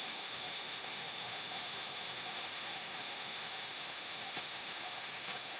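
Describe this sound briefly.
Table saw and a corded electric drill running together: the saw blade cuts the outside of a wooden bowl blank while the drill spins the blank in a jig.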